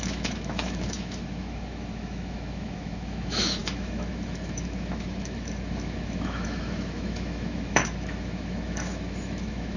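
Light metallic clinks and jingles of tangled costume-jewelry chains and charms being handled and picked apart, scattered through, with a sharper click about eight seconds in.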